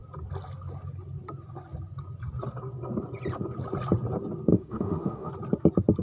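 Handline being hauled in hand over hand from a small boat, with water sloshing and knocking at the hull. A hooked fish splashes at the surface beside the boat in a quick flurry near the end.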